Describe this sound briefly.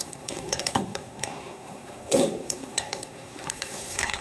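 Torque wrench ratcheting in short strokes as the rear wheel hub assembly's mounting bolts are tightened to 77 ft-lb: irregular sharp metal clicks, with a few louder single clicks spread through.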